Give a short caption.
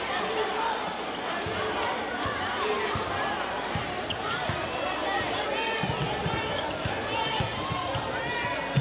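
Basketball dribbled on a hardwood gym floor under steady crowd chatter in a large echoing gym.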